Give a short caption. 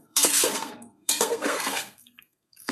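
Slotted spatula scraping and knocking against the sides and bottom of an aluminium pressure cooker as prawns are stirred into a thick tomato-onion masala, with a faint ring from the pot. The strokes start sparse.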